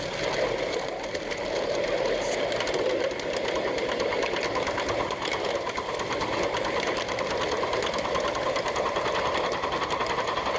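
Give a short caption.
A 1/8-scale ride-on miniature train running with a steady mechanical clatter.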